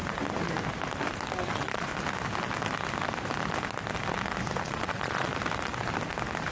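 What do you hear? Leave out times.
Steady rain falling and pattering on surfaces, a dense even hiss of countless small drops with a few sharper ticks.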